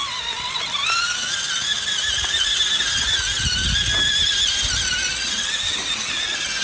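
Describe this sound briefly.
Whine of RC crawler trucks' electric motors and geared drivetrains, rising and falling in pitch with the throttle as they drive through mud. A few low thumps come in along the way.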